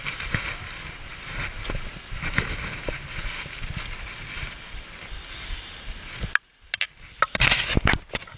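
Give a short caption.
Mountain bike rolling over a grass lawn: a low rumble with scattered rattling clicks from the bike.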